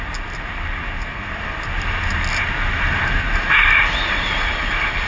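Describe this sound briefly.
Wind rushing over the microphone during a tandem paraglider flight: a steady hiss.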